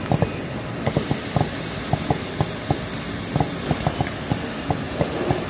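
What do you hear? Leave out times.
Automated assembly machine running: pneumatic actuators and moving parts clicking and clacking irregularly.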